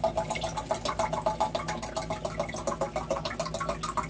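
Water glugging and gurgling in quick, irregular blips as it is poured from one container into another.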